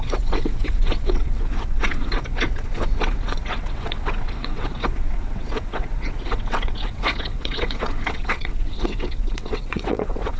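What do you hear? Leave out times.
Close-miked eating sounds: biting into and chewing a thick slab of bacon and cheese slices, with many small wet mouth clicks. The chewing comes in uneven bursts.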